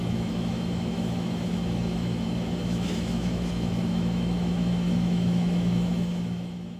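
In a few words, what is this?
hum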